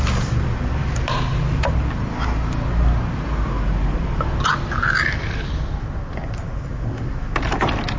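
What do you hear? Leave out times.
A plastic food container and a tin can being handled: scattered sharp clicks and taps with some scraping, over a low steady rumble.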